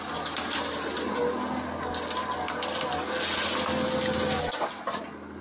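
Hyundai R220LC-9A excavator's diesel engine and hydraulics working under load, heard from inside the cab, with a hydraulic whine. Sharp crackling and snapping come through as the rake bucket's tines tear a bush's roots out of the ground. The working sound drops off suddenly a little after four and a half seconds in.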